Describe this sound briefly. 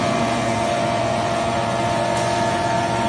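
YD1350 hydraulic scrap metal baler's power unit running: a steady hum and whine from the electric motor and hydraulic pump, holding several steady tones.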